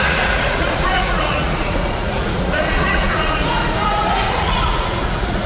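Indistinct chatter of many voices in a large sports hall, with a few brief light thumps.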